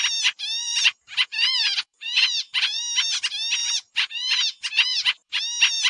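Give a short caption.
Pied triller (kapasan kemiri) calling nonstop in a busy lure recording.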